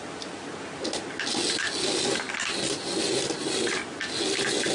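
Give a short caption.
Small electric motor of a toy radio-controlled buggy running in spurts.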